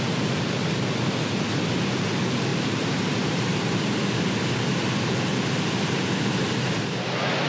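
Waterfall plunging into a pool: a loud, steady rush of falling water, cut off abruptly just before the end.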